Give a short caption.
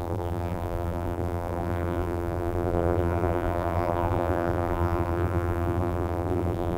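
Boeing 787-9 Dreamliner's GE GEnx turbofans running at low power as the airliner taxis.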